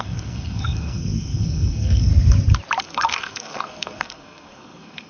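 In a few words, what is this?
water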